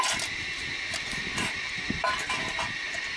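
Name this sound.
hand tool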